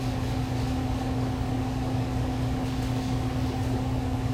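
A steady low machine hum with an even hiss over it, unchanging throughout, like a fan or other appliance running in the room.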